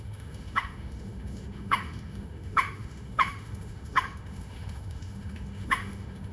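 Water drops falling from overhanging leaves into a pond: short, sharp plinks at irregular intervals, about one a second, over a faint low hum.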